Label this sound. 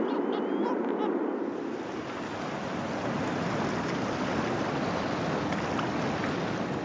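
wind and water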